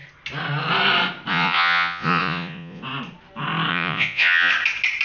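Dogs growling while play-wrestling: a series of drawn-out growls, each up to about a second long, then shorter, sharper sounds near the end.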